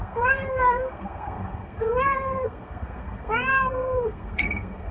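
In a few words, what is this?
cat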